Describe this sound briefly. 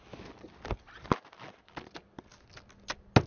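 Sheet of Vvivid holochrome vinyl wrap film crinkling and crackling as it is handled and pressed by hand against the boat's side.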